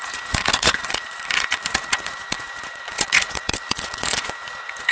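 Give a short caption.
Hand ratchet and socket loosening a turbo pedestal bolt: irregular sharp metal clicks and clinks, with a faint steady high whine underneath.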